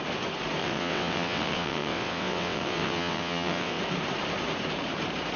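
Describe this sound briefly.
Heavy rain falling on a car's windshield and body, heard from inside the car as a steady wash of noise.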